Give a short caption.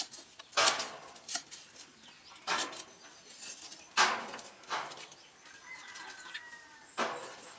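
Metal cleaver chopping ginger on a wooden chopping block.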